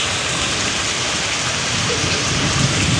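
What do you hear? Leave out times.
Heavy rain pouring onto a flooded street, a steady hiss of drops on standing water.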